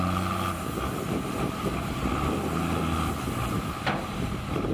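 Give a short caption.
Diesel engines of a tipping dump truck and a CAT 320D excavator running, their pitch stepping up and down as they rev and ease off.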